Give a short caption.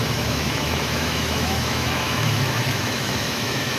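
Floodwater rushing steadily down a paved, stone-walled flood channel, filled to the brim after heavy rain.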